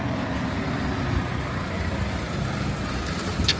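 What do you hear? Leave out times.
Street traffic.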